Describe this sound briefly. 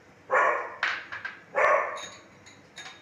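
A dog barking, short sharp barks in clusters of two or three.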